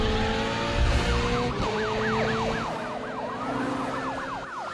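Police car sirens. Steady tones for about the first two seconds give way to a fast yelp rising and falling about four times a second, with a slower wail gliding down in pitch near the end.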